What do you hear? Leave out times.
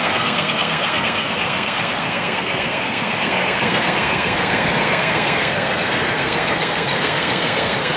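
Sikorsky VH-60 Marine One helicopter's twin turboshaft engines whining as they wind down, the whine falling slowly in pitch while the main rotor slows after shutdown.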